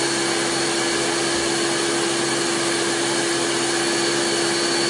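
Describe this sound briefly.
Countertop blender motor running steadily at high speed, blending a thick mix of fresh roots, citrus and sea moss with water.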